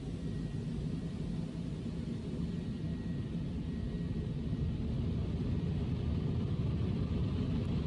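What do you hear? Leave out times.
Car wash tunnel's air dryer blowers blasting the car, heard from inside the cabin as a loud, steady rushing roar.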